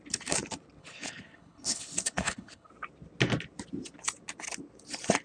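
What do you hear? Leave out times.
Cardboard trading cards being handled and flipped through by hand: irregular quick flicks and swishes of card sliding against card, along with a clear plastic card sleeve.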